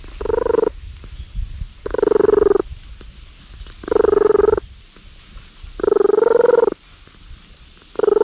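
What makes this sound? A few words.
cat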